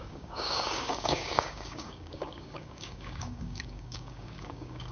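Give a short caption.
Two people slurping and chewing spicy instant noodles, close to the microphone.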